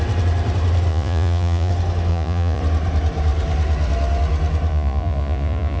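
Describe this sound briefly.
TasRail diesel locomotive engine rumbling deeply as it hauls the coal train past.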